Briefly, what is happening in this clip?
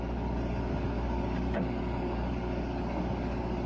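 JCB 3DX backhoe loader's diesel engine running steadily while the backhoe arm digs.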